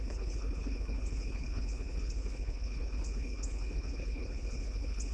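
Vehicle engine idling with a steady low rumble, under a continuous high drone of insects such as crickets, with short high chirps repeating about twice a second.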